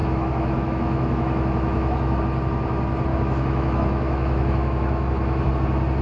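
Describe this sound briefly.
Diesel railbus heard from inside the passenger cabin, engine running under load with a low rumble and a tone that climbs slowly as the car pulls away from a station platform and gathers speed.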